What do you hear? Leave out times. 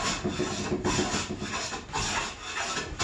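Hand plane set fine for finishing, pushed in repeated strokes along a wooden beam, its iron shaving the surface in a dense scraping rub.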